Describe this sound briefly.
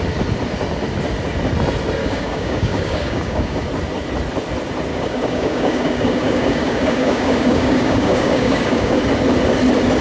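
Heritage passenger train running along the track, heard from an open carriage window: the wheels click over the rail joints under a steady rumble.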